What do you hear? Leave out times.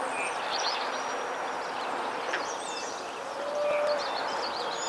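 Several wild birds singing and calling at once, short high songs overlapping over a steady background hiss.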